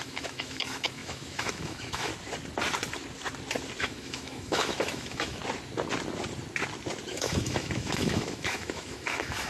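A horse walking through dry fallen leaves: each hoof crunches and rustles the leaf litter, giving an irregular crackle. There is one sharper snap about two and a half seconds in.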